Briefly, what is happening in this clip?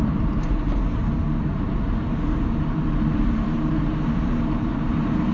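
A motor vehicle's engine running at a steady speed.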